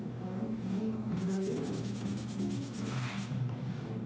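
Soft pastel stick rubbed across paper in quick repeated strokes, starting about one and a half seconds in and stopping shortly before the end.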